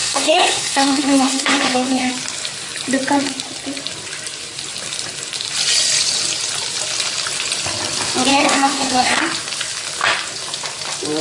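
Sausage slices and onion sizzling in a hot aluminium wok, stirred and scraped with a wooden spatula, with eggs dropped in partway. A few short squeaky gliding tones and sharp taps sound over the steady sizzle.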